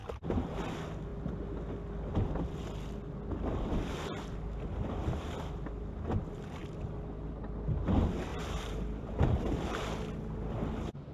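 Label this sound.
boat on water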